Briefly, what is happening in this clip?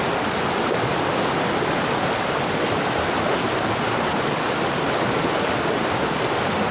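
Steady rush of flowing water from a mountain stream and waterfall, an even hiss that does not change.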